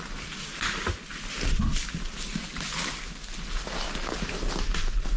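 Footsteps crunching through dry forest litter and fallen pine debris, with irregular snaps and crackles of twigs underfoot and a soft thud about one and a half seconds in.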